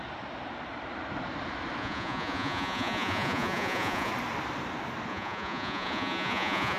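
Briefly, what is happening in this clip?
Road traffic noise.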